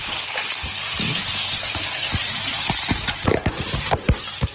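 Two whole trout frying in butter in a pan, with a steady sizzle. From about three seconds in comes a quick run of sharp knocks and clatters, louder than the sizzle.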